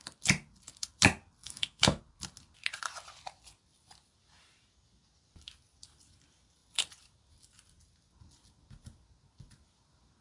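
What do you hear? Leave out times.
Bubble Mojito slime, a mix of clear glue base, clay and snow powder, being squeezed and stretched by hand.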